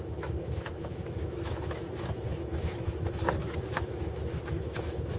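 Hands handling a taped-on throttle-body wiring connector, stripping electrical tape off it: scattered small crinkles and clicks, with a few sharper clicks past the middle.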